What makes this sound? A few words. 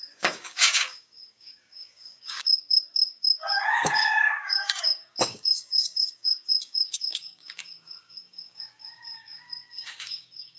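cricket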